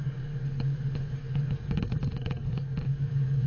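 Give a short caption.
Boeing 777-200 flight deck on the landing roll: a loud, steady hum.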